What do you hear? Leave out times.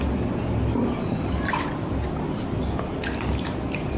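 Vegetables being swished by hand in a bucket of water and lifted out, with faint drips and several small, separate splashes.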